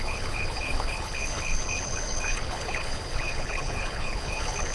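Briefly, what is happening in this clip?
Night lake-and-forest ambience: water trickling steadily under crickets chirping in an even rhythm and a high insect drone.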